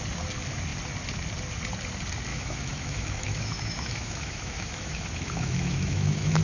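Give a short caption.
Fountain water splashing into a pond: a steady, even rush.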